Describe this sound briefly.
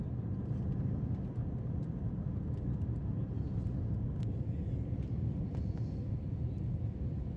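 Steady low roar of an Airbus A321's engines and airflow heard inside the passenger cabin as the jet descends on approach to land, with a few faint light ticks over the top.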